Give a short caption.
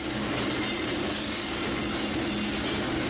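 Three Tasrail TR class diesel locomotives approach and pass at the head of a freight train.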